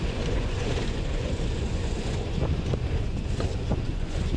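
Wind rushing over the microphone of a mountain bike's point-of-view camera while riding a dirt trail, with the rumble and rattle of the bike and a few sharp knocks.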